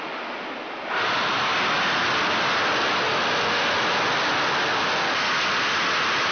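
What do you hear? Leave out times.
Loud, steady rushing noise of heavy shipyard work, the din that leaves the ears humming.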